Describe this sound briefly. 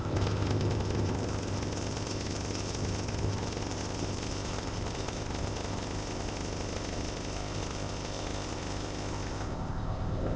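Go-kart engine running hard as it laps, heard from the driver's helmet.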